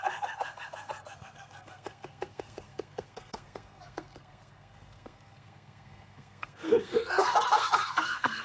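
A woman laughing hard. Her laugh trails off into a long run of short breathy pulses that fade away, then a second loud fit of laughter breaks out about six and a half seconds in.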